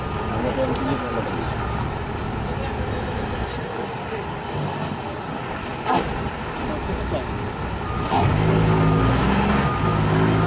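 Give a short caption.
Forklift engines running.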